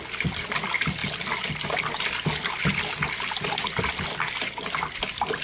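Foamy homemade liquid soap mixture sloshing and splashing in a plastic bucket as it is stirred with a stick, in a steady run of small irregular splashes.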